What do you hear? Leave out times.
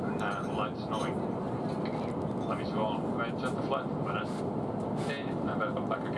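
Steady cabin noise of an Airbus A350-900 airliner in flight, heard from inside the cabin, with faint indistinct voices behind it.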